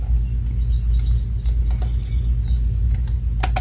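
Rolled parchment paper scroll handled by hand, with faint rustling and a few light crackles near the end, over a steady low hum.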